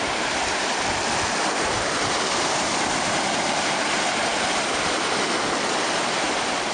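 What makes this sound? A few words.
surf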